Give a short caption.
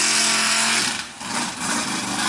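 Fastech big-block V8 of a Mazda mega mud truck running hard under load.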